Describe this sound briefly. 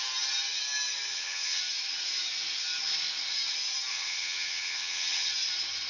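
Angle grinder cutting through a steel truck frame rail: a steady grinding hiss over a motor whine that wavers as the pressure on the cut changes.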